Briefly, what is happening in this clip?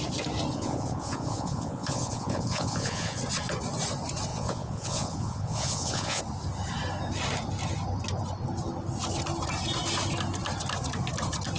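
Crows cawing now and then, with scattered sharp clicks and knocks.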